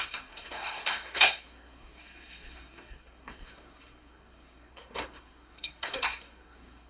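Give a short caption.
Kitchen dishes clattering.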